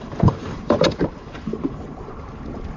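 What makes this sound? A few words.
fish handling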